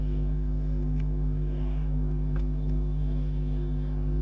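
Fingers squishing and mixing fish curry and rice, with a few soft wet clicks, over a steady electrical hum.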